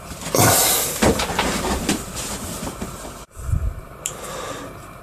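Fingers handling a small plastic action figure's torso and its soft plastic slip-over breastplate: light rubbing with scattered small clicks and soft knocks of plastic.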